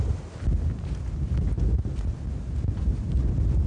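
Wind blowing across the camera microphone, a low rumble that rises and falls in gusts.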